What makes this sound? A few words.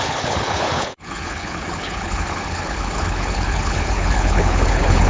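truck engine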